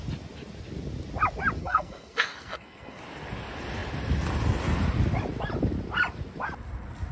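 A small dog yipping in two quick clusters of short high-pitched calls, over the low wash of waves breaking on a beach.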